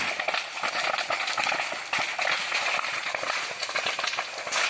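Dry grass and brush burning, crackling with many irregular snaps and pops over a steady hiss.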